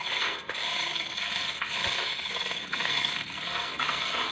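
Freshly rebuilt Isuzu 4JG2 four-cylinder diesel engine running loudly, its new pistons, liners, rings and bearings still tight.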